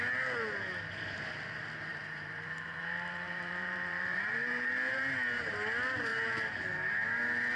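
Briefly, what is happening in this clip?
Snowmobile engine revving up and down under load in deep powder.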